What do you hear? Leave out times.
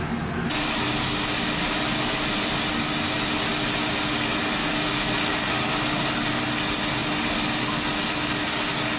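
TIG welding arc laying a straight overlay bead.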